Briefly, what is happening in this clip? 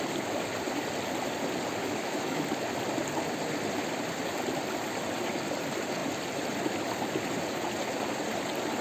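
Shallow rocky mountain stream flowing and splashing over stones, a steady rush of water.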